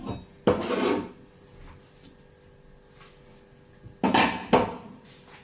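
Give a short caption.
Chopsticks and a knife clinking and scraping against a stainless-steel mixing bowl of batter as chopped scallions are added, in a few short bursts with quiet stretches between.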